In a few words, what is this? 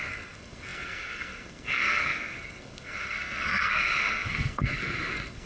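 breathing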